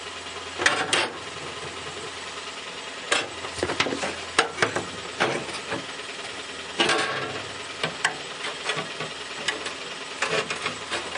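Air-powered cutting tool working through the sheet-metal trunk floor in short bursts, with irregular metal knocks and clanks.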